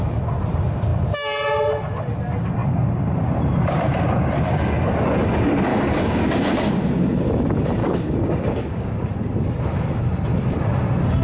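D19E diesel-electric locomotive running light past at close range. It gives one short horn blast about one and a half seconds in, then its engine rumble and the rattle of its wheels on the rails build up loudly as it goes by.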